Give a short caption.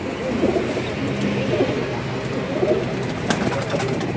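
A loft full of domestic pigeons cooing continuously, many low coos overlapping.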